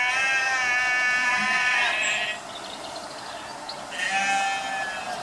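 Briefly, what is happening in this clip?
Sheep bleating.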